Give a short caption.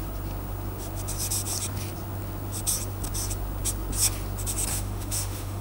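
Permanent marker writing on paper, a series of short quick strokes as an equation is written out, over a low steady hum.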